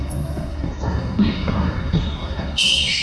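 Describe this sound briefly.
Indoor soccer on a gym's hardwood floor: a ball being kicked and thudding on the court a few times.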